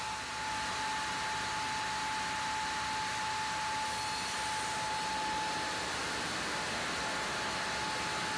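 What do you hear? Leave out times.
Large sawmill band saw running and ripping a Japanese kalapanax (sen) log on a moving carriage: a loud, steady hissing saw noise.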